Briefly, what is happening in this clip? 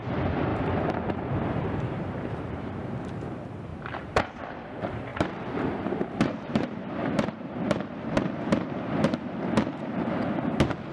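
Aerial fireworks display.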